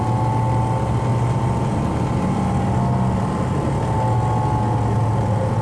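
Tour bus running, heard from inside the cabin: a steady engine drone with a thin, constant whine above it.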